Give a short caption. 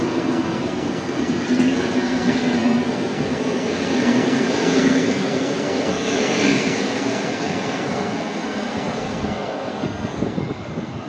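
EP07 electric locomotive pulling a passenger train out of the station.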